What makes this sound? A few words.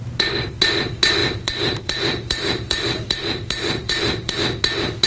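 hammer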